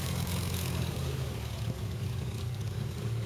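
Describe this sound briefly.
Engine of a jeep-style off-road 4x4 running at low speed while it crawls over rough muddy ground.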